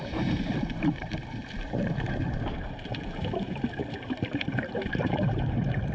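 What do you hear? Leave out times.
Muffled underwater sound picked up by a camera in its waterproof housing during a scuba dive.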